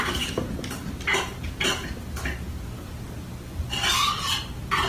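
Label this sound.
clicks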